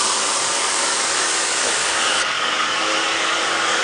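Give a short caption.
Miele Triflex HX1 cordless stick vacuum running steadily while pushed over a thick-pile rug: a steady motor hum under an airy suction hiss.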